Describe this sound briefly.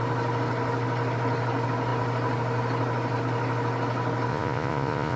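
Metal lathe running steadily with its clutch engaged while cutting a pinion gear: an even hum from the motor and gearing with a thin steady whine over it.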